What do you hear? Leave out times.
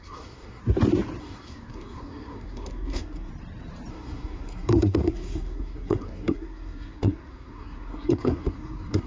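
Plastic toys being handled: a string of sharp clicks and knocks, about a dozen in all, as a plastic surprise egg is turned in the hand and pulled open.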